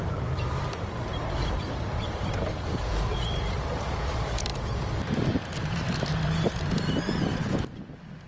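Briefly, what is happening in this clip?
Giant Komatsu D575A-3SD Super Dozer's twelve-cylinder diesel engine running, a steady heavy low rumble, with people talking indistinctly in the background.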